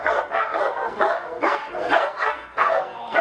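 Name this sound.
dog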